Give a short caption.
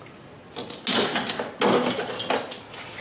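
Clicks and scrapes of hand-handled hardware at an electrical panel: wire, a stripping tool and plastic breaker parts.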